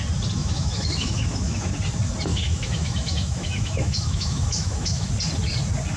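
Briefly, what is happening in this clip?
Scattered short, high animal chirps and squeaks over a steady low hum.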